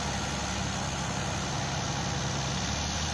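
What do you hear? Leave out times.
Heavy tracked vehicles' diesel engines, a Vityaz DT-30 articulated carrier among them, running steadily with a low, even drone.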